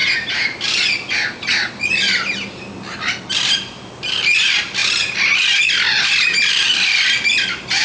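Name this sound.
parrot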